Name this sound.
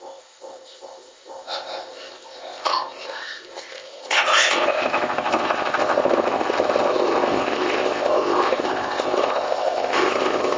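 motorcycle engine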